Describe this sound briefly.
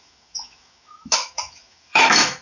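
A steel spoon scraping and clinking in a small steel bowl while scooping ghee into a nonstick pan of thick jackfruit halwa: a string of short irregular clinks and scrapes.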